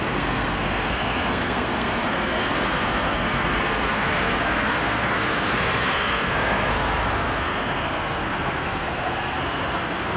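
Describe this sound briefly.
Steady city road-traffic noise.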